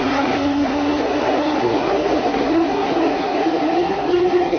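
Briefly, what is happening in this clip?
Keihan electric train pulling away in an underground station.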